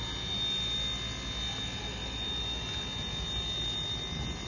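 CK124 steam locomotive standing in steam: a steady rushing hiss with a low rumble underneath and a faint steady high whine.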